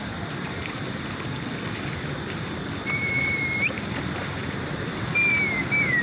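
Steady low rumble of wind on the microphone. A little after halfway there is a thin high whistling tone, held and then rising at its end, and near the end several short falling ones.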